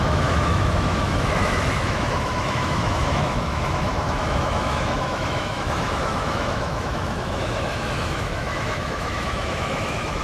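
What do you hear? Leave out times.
Simulated tornado: a steady rush of wind and low rumble like a passing freight train, with faint wavering howls, slowly fading.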